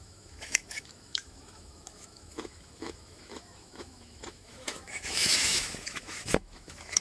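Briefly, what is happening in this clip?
Close-up eating sounds of a man biting and chewing grilled pork ribs and broccoli.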